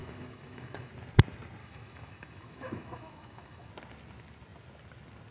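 Steady rain falling on the yard and trees, with a single sharp tap about a second in.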